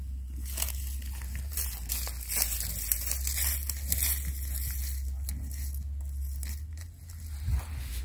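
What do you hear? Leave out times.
A cow grazing close up, tearing off mouthfuls of dry grass in a run of ripping, crunching bites, over a steady low rumble.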